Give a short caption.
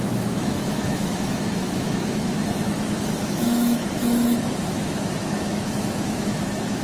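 A steady low machine hum, like an engine or motor running, over continuous outdoor background noise.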